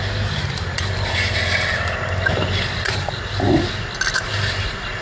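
A steel rebar rod prying and scraping at an oyster shell to open it, with sharp clicks of metal on shell about a second in, a louder one about three seconds in, and a few quick ones near the end.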